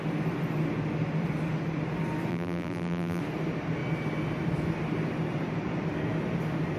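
Electric trains standing at a station platform, giving off a steady low hum from their onboard equipment that does not change.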